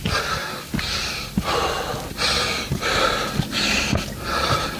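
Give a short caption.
A hiker breathing hard while climbing a steep dirt trail.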